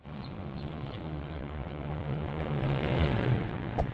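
A motorcycle tricycle with a sidecar drives past on the road. Its engine grows louder until just past three seconds in, then drops in pitch as it goes by, over steady road noise.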